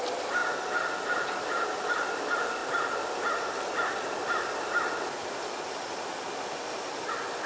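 A bird calling in a rapid series of short, evenly spaced notes, about two to three a second; the series breaks off after about five seconds and starts again near the end.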